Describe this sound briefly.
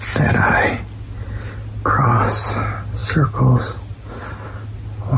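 A man whispering softly in short phrases close to the microphone.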